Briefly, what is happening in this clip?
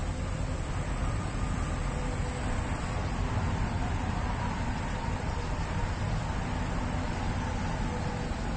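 A chorus of insects calling in one steady, high-pitched, unbroken tone, over a low background rumble.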